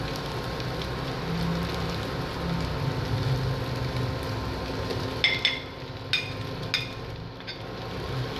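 Cubed pork and potatoes sizzling as they pan-fry in a stainless steel pot. A little over halfway through, a metal spoon clinks sharply against the plate and pot three times as chopped onion is scraped in.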